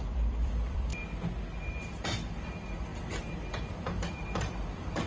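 Hammer strikes on the steel door of a school bus: one sharp, loud blow about two seconds in, then a few lighter taps, knocking out the ground-down rivets that hold the door handle.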